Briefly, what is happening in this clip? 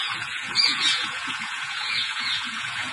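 Parakeets squawking.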